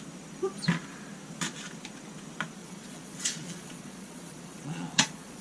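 Metal serving utensils clinking and scraping against a glass baking dish as a portion of chicken pot pie is cut and lifted out: about five sharp, brief clinks spread apart, the loudest a little past three seconds and about five seconds in.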